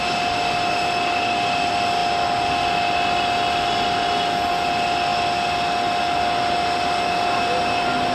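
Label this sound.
jet engine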